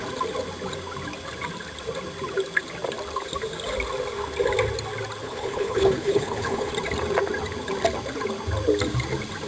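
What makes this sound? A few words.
scuba bubbles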